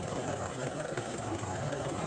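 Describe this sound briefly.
Hart-Parr 12-24 tractor's two-cylinder engine running steadily, belted to a shingle mill.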